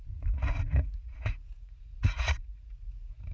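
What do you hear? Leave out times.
Low wind rumble on a handheld action camera's microphone, with about five short scuffs and rustles as a hiker walks and scrambles over rocky ground.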